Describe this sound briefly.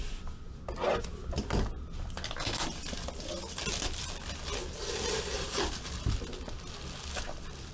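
Plastic shrink wrap being torn and crinkled off a cardboard trading-card box, with irregular crackles and scrapes of the box being handled.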